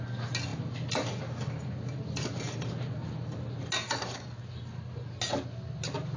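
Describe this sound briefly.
A metal ladle stirring chicken adobo in an aluminium pot, scraping and clinking irregularly against the pot's sides and rim, over a steady low hum.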